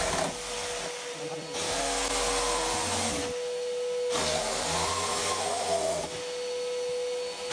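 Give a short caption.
Handheld power tool running at a steady high whine while cutting at the old window frame.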